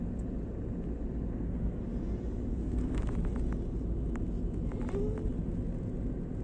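Steady road and engine noise of a moving car heard inside the cabin, a low rumble, with a few faint clicks a little past halfway through.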